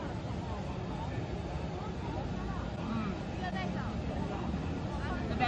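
Busy street-market ambience: a steady low rumble under faint chatter of passers-by.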